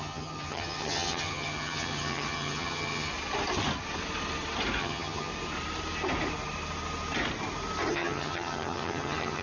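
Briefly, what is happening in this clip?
Garbage truck running, with a steady whine that wavers a little in pitch and repeated clanks and bangs.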